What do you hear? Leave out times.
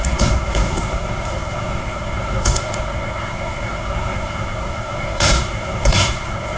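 A computer keyboard struck a few separate times.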